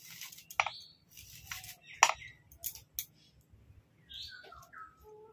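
Kitchen knife chopping banana-flower florets against a wooden block: a string of irregular sharp taps, the loudest about two seconds in.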